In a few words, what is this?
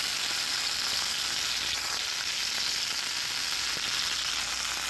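frying chicken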